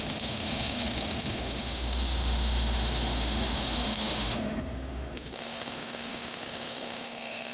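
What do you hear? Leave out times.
MIG (wire-feed) welding on a steel hollow bar, the arc running in several long runs that stop and restart a few times.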